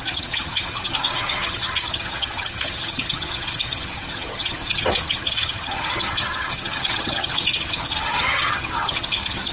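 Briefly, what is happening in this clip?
Kookaburras splashing in a bird bath: small splashes and drips over a steady high-pitched hum of insects.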